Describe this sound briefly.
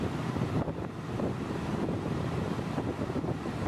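Steady rush of air streaming past a glider's cockpit in flight, buffeting the microphone, with no engine.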